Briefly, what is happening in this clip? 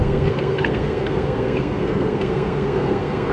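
Electric fan running with a steady hum.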